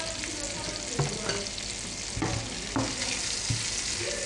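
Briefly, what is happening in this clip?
Butter sizzling in a non-stick frying pan around boiled, peeled potato chunks, a steady hiss broken by about eight sharp knocks and clicks spread through it.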